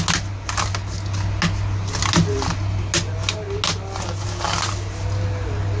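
Keys on the freshly fitted replacement keyboard of an HP EliteBook 840 G3 laptop being pressed one by one to test them: scattered sharp key clicks at an uneven pace, some in quick pairs.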